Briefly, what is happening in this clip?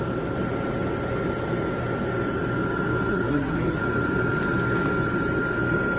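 Built-in blower fan of a 20-foot Gemmy airblown nutcracker inflatable running steadily as it inflates the figure. It gives a constant hum with a thin whine that slowly rises in pitch.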